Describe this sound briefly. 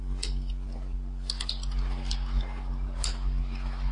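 Computer keyboard being typed on: irregular clusters of key clicks, over a steady low electrical hum.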